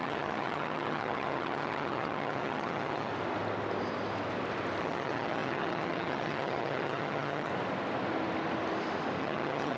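River water rushing steadily over a shallow riffle, an even hiss with no breaks.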